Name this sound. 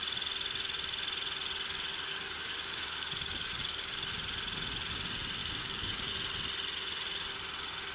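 drill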